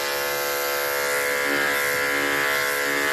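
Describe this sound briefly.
Corded electric clippers buzzing steadily as they are pushed across short-pile faux fur, shaving it down.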